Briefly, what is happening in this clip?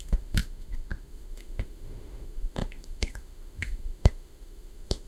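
Close-miked wet mouth sounds: quick tongue and lip clicks in a dense, irregular stream, with soft unintelligible whispering between them.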